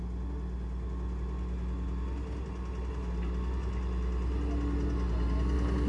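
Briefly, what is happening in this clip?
Diesel engine of a Doosan wheeled excavator running steadily while it digs soil and swings a full bucket. It grows gradually louder.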